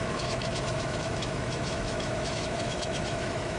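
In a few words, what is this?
paintbrush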